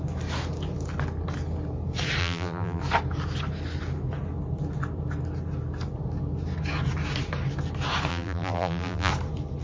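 Pages of a picture book being turned and handled: brief scattered paper rustles and scrapes over a low steady hum.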